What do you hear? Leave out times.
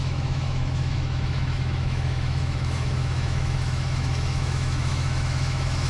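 Case International 385 tractor's engine running steadily as it pulls a V-rake through hay.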